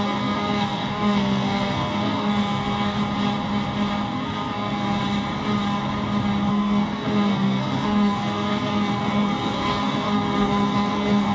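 CLAAS self-propelled forage harvester running steadily as it picks up and chops a windrow of grass, a constant engine hum with no change in pitch.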